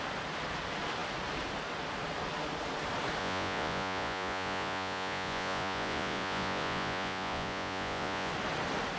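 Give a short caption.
Lake Superior waves washing against a rocky shoreline in a steady surf wash that swells and eases gently, with wind blowing.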